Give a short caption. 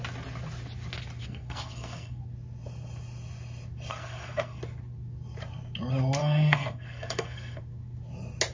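Handling noise as cables are worked by hand around a solar charge controller.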